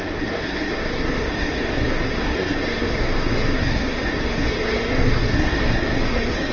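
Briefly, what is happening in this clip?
Honda Civic 1.8 VTi's B18C4 four-cylinder engine running at track speed, heard under a steady rush of wind and road noise on an outside-mounted microphone.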